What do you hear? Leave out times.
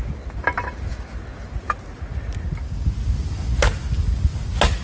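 Wood being chopped or struck.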